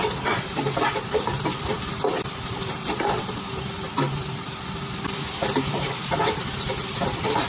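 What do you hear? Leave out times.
Wooden spoon stirring sliced carrots and green beans in butter in a nonstick pot, with irregular knocks and scrapes of the spoon against the pot over a soft sizzle.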